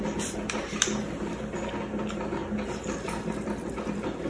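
Water poured from a bottle into a glass measuring jug of oats, a faint trickle in the later part, over a steady low hum.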